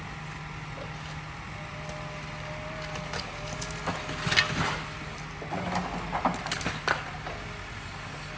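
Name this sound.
excavator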